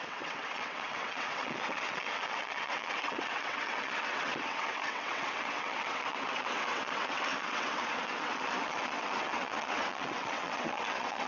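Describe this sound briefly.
Rushing wind and road noise from pacing alongside the train.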